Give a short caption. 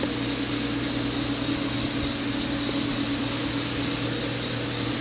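A steady machine hum with a fan-like hiss.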